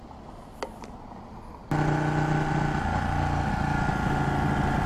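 Ducati 1199 Panigale's L-twin engine, quiet under a faint low hum at first, with a sharp click near the start and another about a second in. About two seconds in a loud, steady engine note comes in suddenly as the bike rides along the road.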